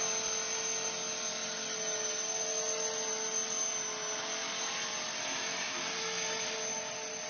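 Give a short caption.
Blade 450 electric RC helicopter in flight: the brushless motor and gears give a steady high whine over the whir of the main rotor. It swells and fades several times as the helicopter comes closer and moves away.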